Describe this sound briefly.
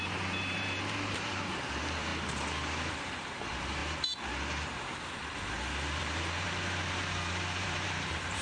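Heavy diesel engines of a LiuGong B160C bulldozer and dump trucks running at work, the engine note rising and falling with load. A reversing alarm beeps steadily.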